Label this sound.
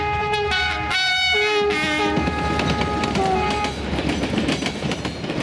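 train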